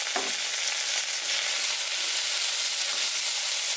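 Diced onion, garlic and tomato sizzling steadily in hot oil in a nonstick wok, sautéed as the aromatic base for pinakbet, with a spatula scraping and stirring through them. A brief scrape stands out about half a second in.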